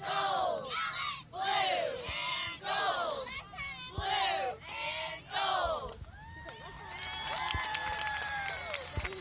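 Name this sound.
cheerleaders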